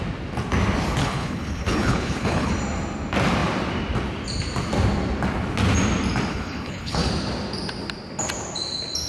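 Basketball game on a hardwood gym court: a ball bouncing and repeated thuds of play, with sneakers squeaking in short high chirps through the second half, echoing in a large gym.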